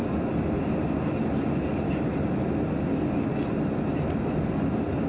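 Steady engine and airflow noise inside the cabin of an Airbus A320 climbing out after takeoff, an even low rumble with no breaks.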